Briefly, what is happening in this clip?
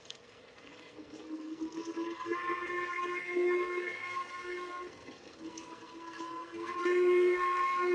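Steam locomotive whistle sounding two long blasts.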